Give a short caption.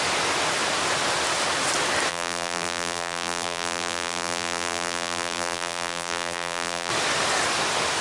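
Waterfall rushing in a steady, unbroken roar of falling water that drowns out quieter sounds.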